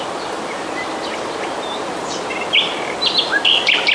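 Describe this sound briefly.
Common nightingale singing.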